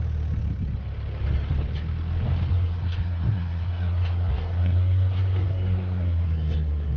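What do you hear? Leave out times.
Old farm tractor engine running steadily as it pulls a small square baler.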